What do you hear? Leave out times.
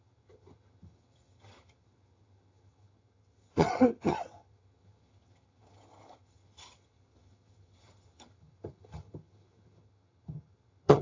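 Knocks and clatter of white plastic pipe fittings being handled and fitted together on a workbench.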